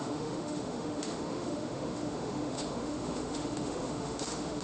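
Baked chicken being pulled apart by hand: faint soft squishes and a few small clicks over a low steady hum.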